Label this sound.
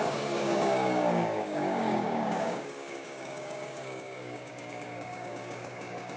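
motorcycle engine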